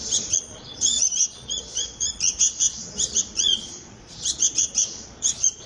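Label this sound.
bird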